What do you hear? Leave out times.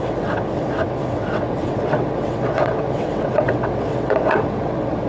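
Wismec Predator 228 box mod handled on a wooden table.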